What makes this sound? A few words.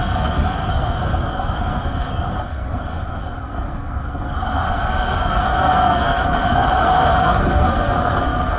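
wind noise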